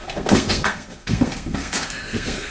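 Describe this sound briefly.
Kitchen-counter clatter: a metal cake pan and containers being set down and shifted on the counter, with scattered knocks and rustling.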